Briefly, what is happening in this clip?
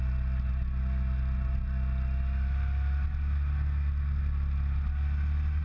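Kawasaki W650 air-cooled parallel-twin engine running steadily while riding.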